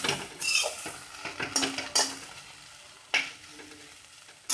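A metal spatula stirring and scraping small fried potatoes around a metal pan, with about five sharp clanks against the pan that ring briefly, and faint frying between them.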